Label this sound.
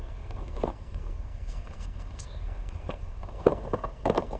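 cardboard box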